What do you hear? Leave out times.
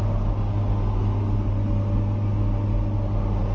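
JCB 437 HT wheel loader's diesel engine running steadily under load, heard inside the cab while it pushes silage on the clamp.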